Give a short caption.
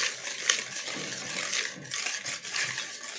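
Metal wire hand whisk beating a thick, wet cocoa and egg-white batter in a plastic bowl.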